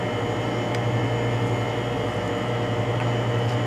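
Steady low machine hum over an even hiss, with two faint ticks, one about a second in and one after three seconds.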